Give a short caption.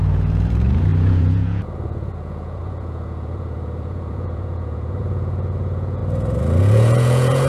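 Mercedes-Benz G-Class engine accelerating in two edited shots.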